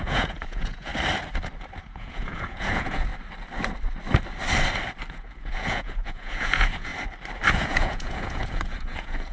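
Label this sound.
footsteps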